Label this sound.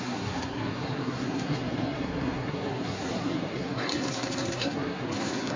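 chocolate chips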